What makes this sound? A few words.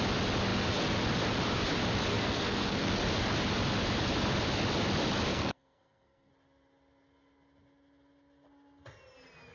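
radial engine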